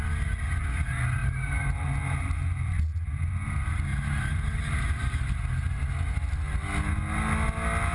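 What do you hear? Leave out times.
2005 Porsche 997 Carrera 2's flat-six engine driven hard on track, heard from inside the cabin: the revs climb and drop several times through gear changes, over a heavy rumble of road and wind noise.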